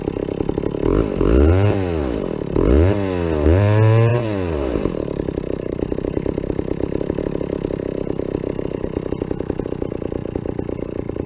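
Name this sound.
chainsaw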